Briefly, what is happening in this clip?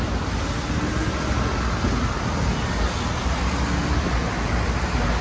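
Road traffic on a city street: a steady hum of passing vehicles.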